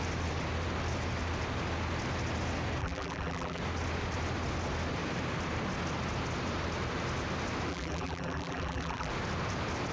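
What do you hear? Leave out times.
Steady drone of a light aircraft's engine and propeller in cruise, heard from a camera mounted under the wing, with air rushing past. A deep, even hum with a few steady overtones, unchanging throughout.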